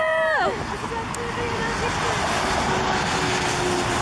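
A high, held shout from a woman for the first half second or so, then the steady hiss of traffic on a wet road.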